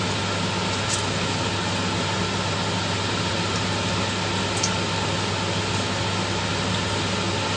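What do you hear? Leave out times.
Steady low machine hum, as from an appliance motor or fan, unchanging throughout, with a few faint ticks scattered through it.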